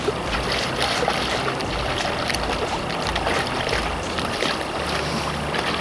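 Steady rush of river current, with scattered light splashes and ticks as a hooked fish thrashes at the surface.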